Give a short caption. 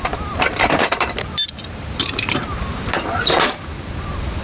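Metal tent pegs clinking and rattling against each other in a steel tool box as hands sort through them.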